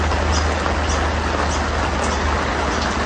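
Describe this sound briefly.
Steady rain falling on a wet driveway.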